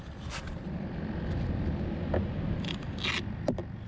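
Handling noise: scraping and rustling with a few short sharp clicks, the sharpest a little before the end, over a low steady rumble.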